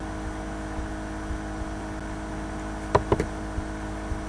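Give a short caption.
Steady electrical hum of the recording setup.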